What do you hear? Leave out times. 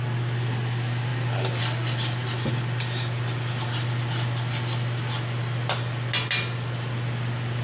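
A metal spatula clinks against a metal wok now and then, about half a dozen short sharp clinks spread out, over a steady low hum.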